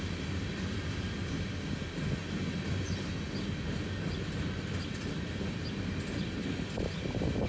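Empty coal hopper cars of a freight train rolling past: a steady low rumble of steel wheels on rail, with a quick cluster of louder clanks near the end.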